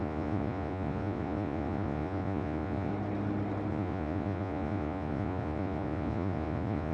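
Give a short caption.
Class 45 diesel-electric locomotive's Sulzer 12-cylinder diesel engine idling steadily: a loud, constant low drone with an unchanging hum.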